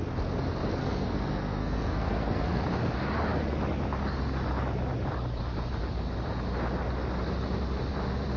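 An engine running steadily at an even speed, with wind rushing over the microphone.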